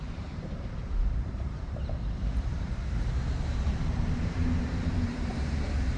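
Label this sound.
reversing alarm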